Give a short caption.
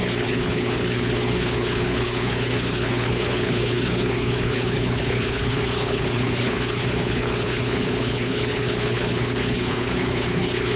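Steady hiss with a low, even hum and a faint regular pulsing in it: the background noise of an old film soundtrack, with no other sound over it.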